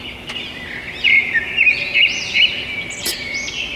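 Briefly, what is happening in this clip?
Birds chirping in a rural ambience.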